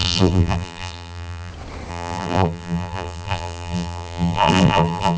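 Scattered clicks and knocks of fishing gear being handled in a boat, with a brief louder squeak near the end.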